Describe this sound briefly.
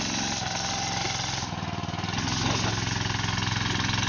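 Small Tecumseh 5 hp single-cylinder engine on a go-kart running steadily.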